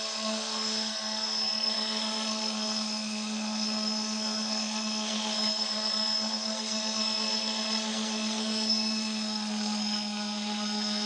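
Bort BES-450 random orbital sander with an orange foam polishing pad, running steadily while buffing an epoxy resin surface with car polishing paste: an even motor hum with a thin high whine above it. The sound cuts off abruptly near the end.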